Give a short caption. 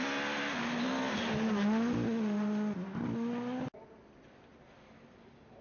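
Rally car engine at full throttle as the car approaches and passes.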